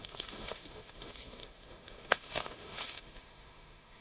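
Hand scraping and digging in loose dry soil and leaf litter: a run of scratchy rustles and small clicks, with one sharper tick about two seconds in. The scratching stops near the end, leaving a steady high insect buzz.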